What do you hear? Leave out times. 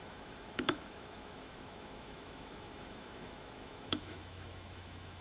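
Computer mouse clicking.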